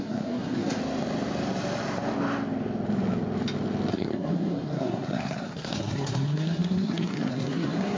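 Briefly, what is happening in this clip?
Several V8 demolition-derby car engines revving at once, their pitches rising and falling in long, overlapping sweeps.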